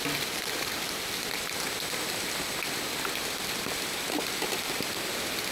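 Steady rain: an even hiss with many sharp raindrop ticks scattered at random.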